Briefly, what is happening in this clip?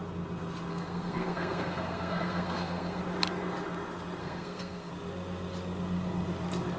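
Vibratory plate compactor running as it compacts fresh asphalt: a steady low hum.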